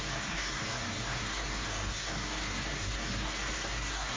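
Steady rumble and hiss of the Central–Mid-Levels escalator running, heard while riding it, with faint voices near the end.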